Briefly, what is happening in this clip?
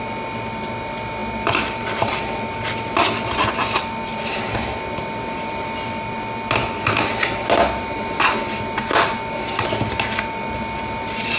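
Metal tongs clicking and tapping against a steel ice cream roll plate and a paper cup as rolled ice cream is picked up and set in the cup: scattered light clicks and scrapes at an irregular pace. A faint steady hum runs underneath.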